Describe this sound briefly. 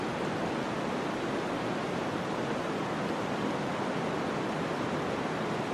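Blizzard wind blowing through a forest: a steady, even rushing noise with no distinct gusts or breaks.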